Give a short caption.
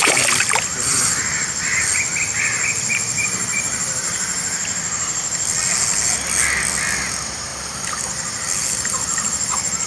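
Crows cawing repeatedly in the background, faint and scattered through the stretch.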